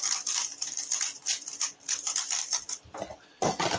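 A plastic speed cube being twisted quickly, a dense run of small clicks as its layers are turned to scramble it for the next solve. Near the end comes a single louder dull knock as something is set down.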